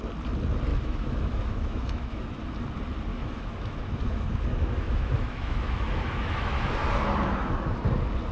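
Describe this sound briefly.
Wind buffeting the microphone of a bicycle-mounted camera, over the steady hum of the tyres rolling on asphalt.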